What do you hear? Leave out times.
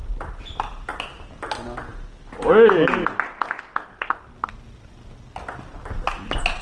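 Table tennis ball clicking off bats and table in a rally.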